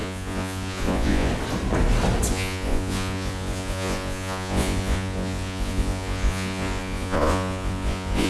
ITÜ Architechture bldg survey, Corridor 3
sonic survey of 18 spaces in the Istanbul Technical University Architecture Faculty